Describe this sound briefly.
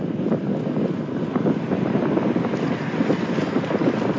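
Wind buffeting a phone's microphone while cycling along a road.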